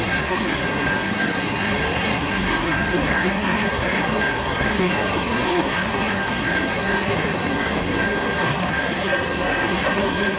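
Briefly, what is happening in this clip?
Long CN freight train of tank cars rolling steadily past: continuous rumble and clatter of steel wheels on the rails, with a steady high-pitched tone running under it.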